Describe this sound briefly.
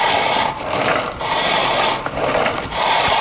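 Carving knife scraping the rough dried lacquer off a bamboo vessel as it turns on a pole-and-string lathe, smoothing its surface.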